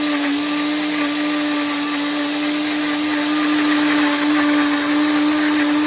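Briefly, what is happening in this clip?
Ninja BlenderDuo countertop blender running, puréeing chopped eggplant with water: a really noisy, steady motor hum that holds one pitch throughout.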